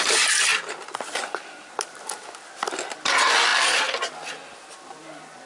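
A cardboard toy box and a disposable plastic plate handled on a wooden table: two rustling, scraping bursts about a second long, one near the start and one just past the middle, with several sharp light clicks and knocks between them.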